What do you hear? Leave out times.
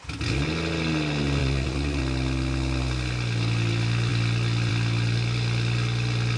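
BMW X3 M40i's B58 3.0-litre turbocharged straight-six cold-starting through a 200-cell downpipe with the OPF (petrol particulate filter) deleted.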